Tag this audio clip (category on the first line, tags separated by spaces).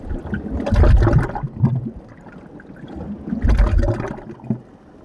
Soundscapes > Nature
ocean coast bubbly zoom trogir field-recording seaside croatia shore sea beach tidalwaves waves water rocks